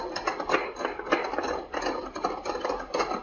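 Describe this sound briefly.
Glass marbles rolling down a wooden serpentine track, a dense rattle of clicks and clinks as they knock against one another and the wooden walls.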